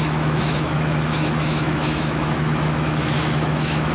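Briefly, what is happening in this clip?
Aerosol rattle can of primer spraying in many short hissing bursts.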